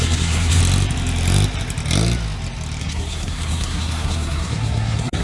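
Air-cooled flat-four engine of a classic Volkswagen Beetle running as the car drives slowly past, with a brief rise and fall in pitch about one and a half seconds in.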